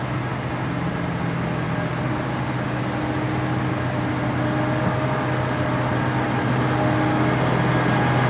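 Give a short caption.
John Deere 7550i self-propelled forage harvester running as it drives toward the listener.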